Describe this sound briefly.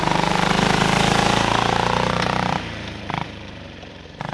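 Small single-cylinder 199cc diesel engine with an RBH31 turbocharger driving a go-kart under throttle, its pitch rising and falling as it revs, with the turbo spooling up, not crazy loud. The sound breaks off and restarts a few times as separate runs are joined.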